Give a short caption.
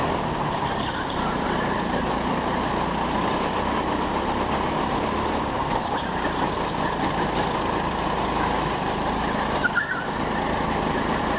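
Go-kart heard from onboard while lapping an indoor track at racing speed: a continuous, steady motor and drive noise with no let-up.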